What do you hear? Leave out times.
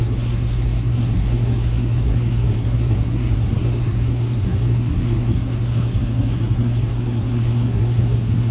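Steady low machine hum with a constant hiss from the dip-tank equipment of a hydrographics shop.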